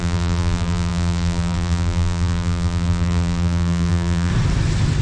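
Steady road traffic on a wet street: a continuous low rumble of passing vehicles with an even hiss over it.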